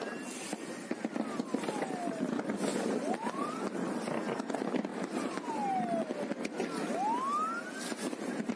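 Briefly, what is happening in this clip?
A siren wailing.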